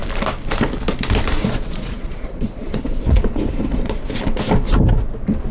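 Clear plastic shrink-wrap being torn and crinkled off a metal trading-card box tin, in irregular crackles.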